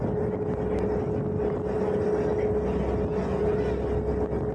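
Passenger ferry's engine running steadily underway: a constant drone with a steady mid-pitched whine over it.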